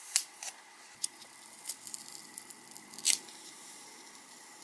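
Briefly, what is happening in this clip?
Adhesive tape being peeled off the cells of a small lipo battery pack: faint, intermittent crackling and tearing with scattered sharp ticks.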